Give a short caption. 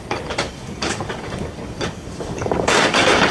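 Wooden knocking and clatter of sawmill slab wood coming down a steel roller conveyor onto a slab pile.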